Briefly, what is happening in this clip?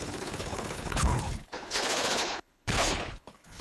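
Gunfire.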